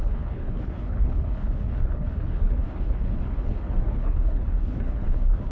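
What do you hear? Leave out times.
Car driving at highway speed: a steady low road-and-tyre rumble with a faint engine hum.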